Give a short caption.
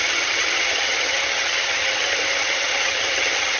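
Drill press spinning a small crimp-press part while a non-woven abrasive pad is held against it.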